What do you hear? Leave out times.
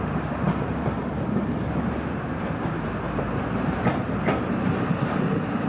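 British Rail slam-door AC electric multiple unit drawing into the platform, its wheels running along the rails.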